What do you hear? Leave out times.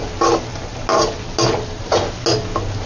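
Slotted metal spatula scraping and knocking against a metal kadai while peas and chopped tomatoes are stirred.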